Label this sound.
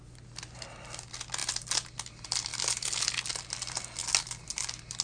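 card wrapper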